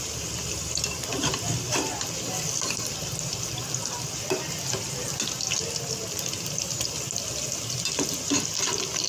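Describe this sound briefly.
Potato-and-onion pakoras deep-frying in hot oil in a pot: a steady sizzle full of small pops and crackles, with a spoon stirring and turning them in the oil.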